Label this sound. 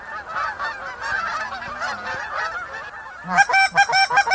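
goose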